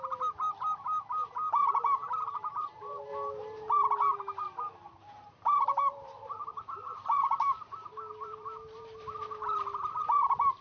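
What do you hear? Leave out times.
Zebra doves (perkutut) singing.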